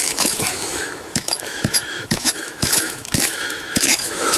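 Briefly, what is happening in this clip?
A steel rock pick hammer striking and chipping at pegmatite rock and stony soil.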